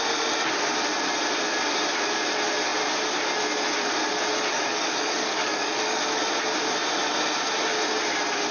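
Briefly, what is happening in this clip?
Vitamix blender running at high speed on a thick mix of soaked cashews, dates and coconut milk.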